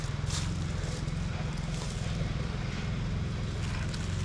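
Footsteps crunching and rustling through dry fallen leaves, with a few faint twig snaps, over a steady low rumble.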